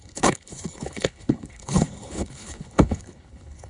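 Folding knife cutting open the packing tape on a cardboard box: irregular scratchy rasps and crackles of tape and cardboard, with the loudest sharp snap about three seconds in.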